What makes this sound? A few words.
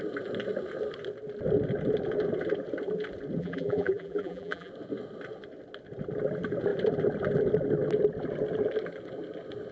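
diver's bubbles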